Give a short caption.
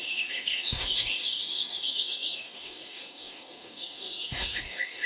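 Many small birds chirping and twittering without a break.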